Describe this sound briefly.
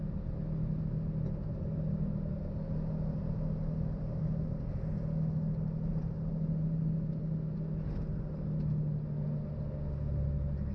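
MAN truck's diesel engine running while driving, a steady low drone picked up from atop the cab.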